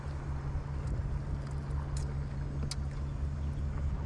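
A motor running steadily with a low, even drone, and a couple of short sharp clicks about two and three seconds in.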